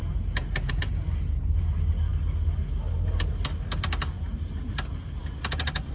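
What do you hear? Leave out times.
Low, steady rumble of vehicles idling and creeping past.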